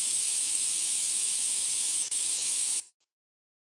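Loud, steady hiss of static in a video-call audio feed, lasting about three seconds and then cutting off suddenly into dead silence.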